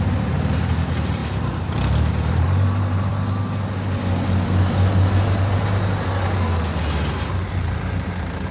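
Diesel engine of a tracked rice combine harvester running steadily as it moves across the field. Its low hum grows louder and fuller nearly two and a half seconds in.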